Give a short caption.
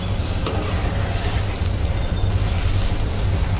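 A spatula stirring and scraping thick grated bottle gourd halwa around a metal kadai, with a faint sizzle of ghee, over a steady low rumble.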